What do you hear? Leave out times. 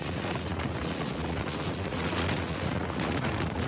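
Wind buffeting the microphone of a rider on a moving motorbike: a loud, steady, low rumbling rush.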